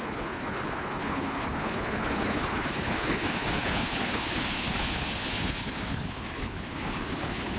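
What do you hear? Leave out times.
Heavy surf breaking and washing over shoreline rocks, with wind buffeting the microphone in a steady low rumble.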